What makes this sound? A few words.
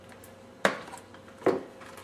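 serpentine belt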